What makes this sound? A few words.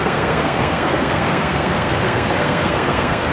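stream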